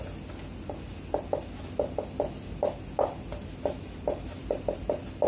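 Marker pen writing on a whiteboard: a run of short separate strokes, about three or four a second, starting about half a second in.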